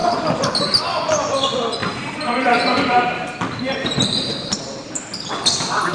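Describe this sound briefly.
Indoor basketball game: a basketball bouncing on a hardwood floor, sneakers squeaking, and players calling out, all echoing in a large gym.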